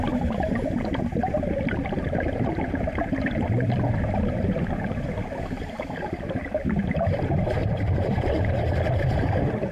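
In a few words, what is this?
scuba regulator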